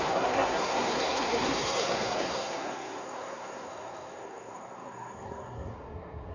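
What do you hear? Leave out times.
A pair of English Electric Class 50 diesel locomotives passing through at speed with their train.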